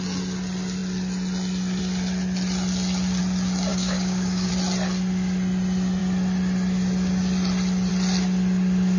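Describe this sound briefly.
Sun Joe electric pressure washer running steadily with a constant low hum, spraying foam through a foam cannon with a steady hiss of spray.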